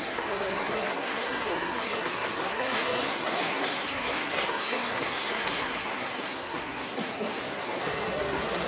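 Sagano Scenic Railway trolley train running along the track, heard from on board: a steady rumble with the wheels clacking over the rail joints.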